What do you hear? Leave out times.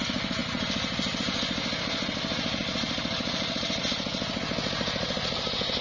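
Engine-driven homemade circular table saw running steadily while its blade rips a log lengthwise into rafters.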